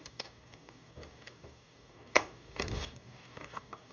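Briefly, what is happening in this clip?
Small metal chainsaw clutch parts and hand tools clicking and clattering on the clutch drum and workbench, in irregular bursts with quiet gaps between.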